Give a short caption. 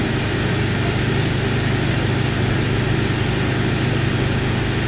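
A steady low hum that does not change, with faint voices in the background.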